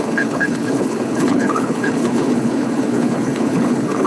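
Open safari game-drive vehicle driving along a rough dirt track: steady engine and road noise with scattered rattles and knocks from the body over bumps.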